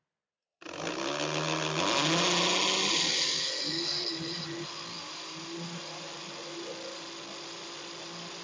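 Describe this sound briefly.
Makita M8104B 430 W corded hammer drill boring into a concrete block.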